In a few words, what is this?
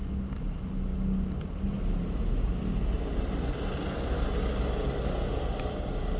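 background noise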